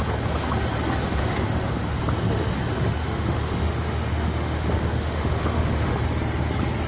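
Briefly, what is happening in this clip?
Motorcycle running steadily on the move, a constant low engine hum mixed with wind noise on the microphone.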